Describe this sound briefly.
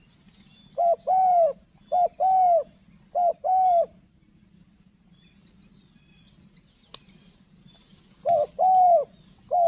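Spotted dove cooing.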